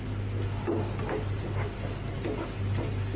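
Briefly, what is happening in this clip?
Plastic slotted spatula knocking and scraping against a nonstick frying pan while fried onions and whole spices are stirred, giving a few irregular light taps.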